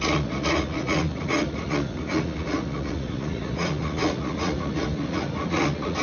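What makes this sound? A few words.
rasp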